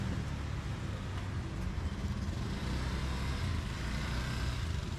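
Street traffic: a steady low engine rumble from motor vehicles on the road.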